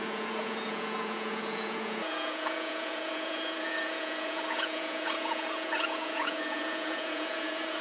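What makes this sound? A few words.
motor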